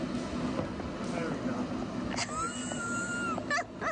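Electric bounce-house blower running steadily, a constant low drone as it inflates the bounce house. About two and a half seconds in, a brief high-pitched tone rises, holds for about a second and falls away, and voices come in near the end.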